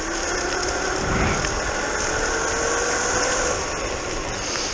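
Electric scooter's brushless outrunner motor whining as it rides, the whine climbing steadily in pitch as the scooter speeds up over the first few seconds, over a hiss of wind and tyre noise. A brief low rumble about one and a half seconds in.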